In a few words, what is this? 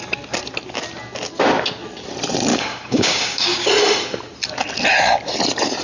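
slurping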